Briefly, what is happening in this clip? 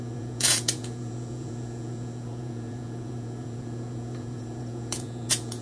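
Steady electrical hum from a bench-powered RF power amplifier rig, with short, sharp clicks and crackles at irregular intervals, some in quick clusters of two or three.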